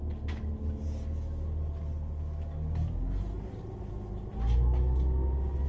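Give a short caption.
Cabin of a New Flyer C40LF compressed-natural-gas transit bus on the move: a steady low engine drone with scattered knocks and rattles from the interior.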